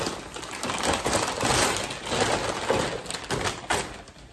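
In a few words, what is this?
wrapping paper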